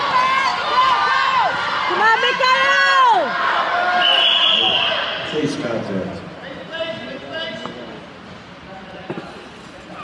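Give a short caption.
Shouting voices over a full-contact karate bout, with thuds of kicks and punches landing.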